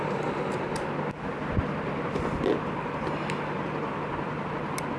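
Steady low hum and hiss, with a few light clicks and knocks from an action camera and its plastic packaging being handled; the sharpest knock comes near the middle.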